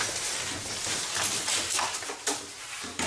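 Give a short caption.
Irregular knocks, clicks and rustling from people packing up their things and moving about in a classroom.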